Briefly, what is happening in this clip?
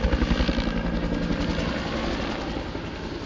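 Helicopter rotor chopping in a fast, even beat.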